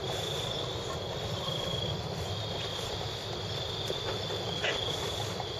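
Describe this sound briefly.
Crickets chirping steadily over a small wood fire crackling quietly in a furnace firebox.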